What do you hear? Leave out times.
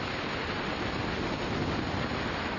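Loud, steady wind rush buffeting the microphone of a camera riding on a moving Ducati Multistrada motorcycle, with the bike's engine running underneath.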